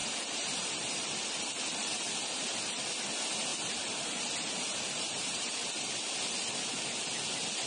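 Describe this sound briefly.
Heavy rain pouring down in a steady, dense hiss, with no letup.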